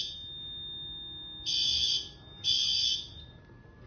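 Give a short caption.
Fire alarm horns sounding during a system test.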